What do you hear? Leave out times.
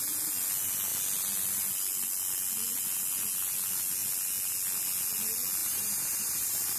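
Electric tattoo machine buzzing steadily as it inks skin, under a loud, even hiss.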